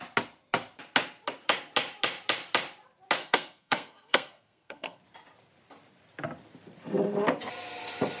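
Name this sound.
hammer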